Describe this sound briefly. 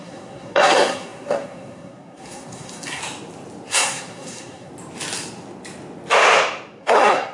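Kitchen knife chopping through a whole roast chicken onto a wooden cutting board: sharp chops.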